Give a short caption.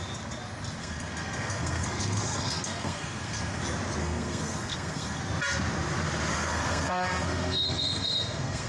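Vehicle engine running steadily while driving in city traffic.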